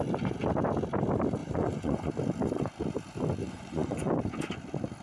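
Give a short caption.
Komatsu PC78UU mini excavator at work: diesel engine running under load, with uneven scraping and clattering as the bucket drags through loose soil.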